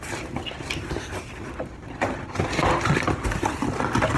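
Cardboard box being tipped and handled, with rustling and light knocks and one sharp knock just under three seconds in.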